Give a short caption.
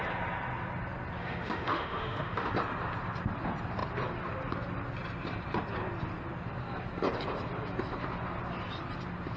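Tennis balls struck by rackets in doubles rallies.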